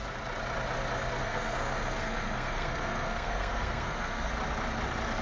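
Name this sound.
street traffic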